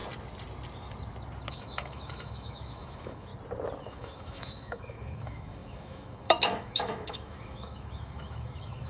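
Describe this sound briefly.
Metal serving tongs clinking against a stainless steel pot as spaghetti is lifted out and served.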